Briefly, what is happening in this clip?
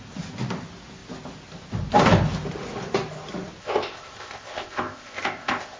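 Car door trim panel being pulled off the door, its plastic retaining clips letting go: a few scattered clicks.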